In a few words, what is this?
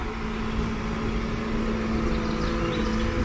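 road train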